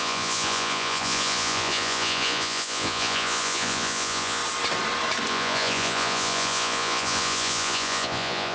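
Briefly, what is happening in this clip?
Automatic tube stripping machine running: a dense, steady clatter of metal tubes and mechanisms, with a few brief hisses from its pneumatic cylinders.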